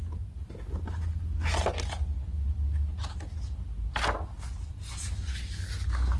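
Pages of a large hardcover picture book being turned and handled: a few short paper rustles and flaps over a low steady hum.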